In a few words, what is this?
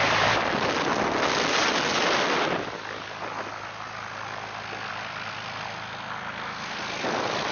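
aircraft engine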